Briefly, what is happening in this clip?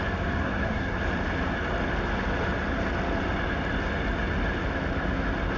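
Low engine rumble and water wash from a large container ship moving through the harbour.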